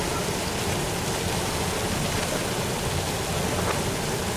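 Steady hiss of chicken steaks sizzling on cast-iron hot plates together with the rush of gas wok burners, with a few faint pops near the end, all played in reverse.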